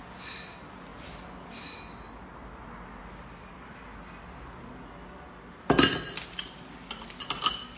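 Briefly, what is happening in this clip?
Steel L-shaped socket wrenches clinking against each other as they are handled: a few light ringing clinks.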